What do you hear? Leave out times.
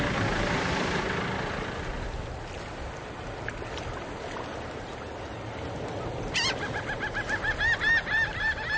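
Birds calling.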